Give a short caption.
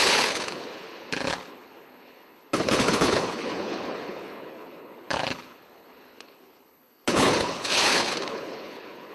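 A 49-shot, 1-inch fireworks cake firing in a fan.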